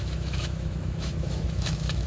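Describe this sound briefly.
Dry corn plants rustling and crackling as they are handled, with a few sharp snaps, typical of ears being picked by hand. A low steady rumble runs underneath.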